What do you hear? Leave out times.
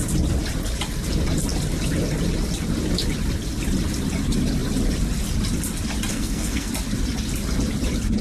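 Thunder rumbling continuously under steady rain.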